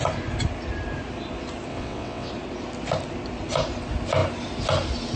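A chef's knife slicing through an onion and striking a thick round wooden chopping block. There is one knock soon after the start, then a steady run of five cuts about every half second from about three seconds in.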